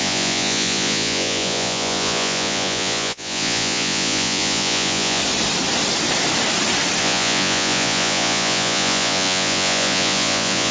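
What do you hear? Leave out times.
Small waterfall and rocky stream rushing steadily, the water falling with fair force.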